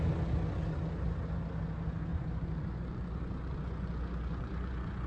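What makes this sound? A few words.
truck engine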